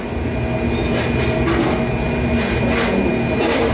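Plastic spatula scraping lightly on a glass slab, a few soft strokes, as it mixes powder and gel into a cement-like paste, over a steady machine hum.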